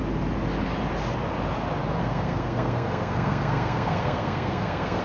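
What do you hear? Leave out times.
Roadside street ambience.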